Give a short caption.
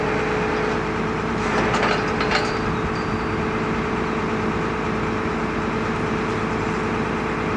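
New Holland 8870 tractor's diesel engine running steadily, a constant tone in its drone, while the Kinze planter's toolbar wings fold out.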